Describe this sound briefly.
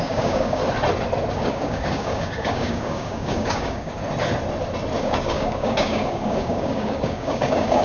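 Passenger train's coach wheels running on the track: a steady rumble with irregular clicks and clacks as the wheels cross rail joints and points coming into a station.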